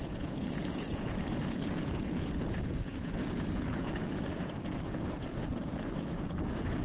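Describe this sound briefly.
Strong, cold wind buffeting the camera microphone: a steady, loud rumble of wind noise.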